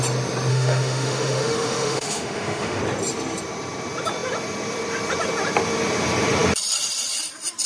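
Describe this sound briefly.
Large wooden log turning on a lathe while a hand-held cutting tool shaves it, a continuous rough scraping over the hum of the lathe's motor.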